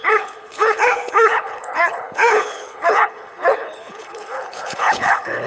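Husky-type dog barking in short, high-pitched yips, about two a second. Near the end it lets out one longer, lower howl lasting over a second.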